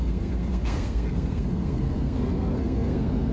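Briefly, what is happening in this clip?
Jet airliner cabin noise during the takeoff roll.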